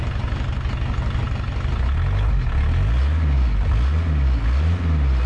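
Volkswagen T3 van's engine running, heard close at the tailpipe. About two seconds in, its note turns uneven, rising and falling in a steady rhythm roughly twice a second.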